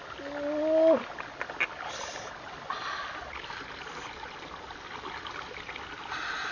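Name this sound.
stream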